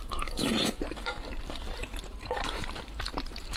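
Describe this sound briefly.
Close-miked chewing of mapo tofu and rice, with many short wet mouth clicks, and a metal spoon scraping and clinking against a brass bowl now and then.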